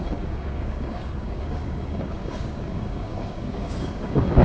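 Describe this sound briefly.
Honda Integra motorcycle riding at motorway speed: a steady low rumble of engine and rushing wind.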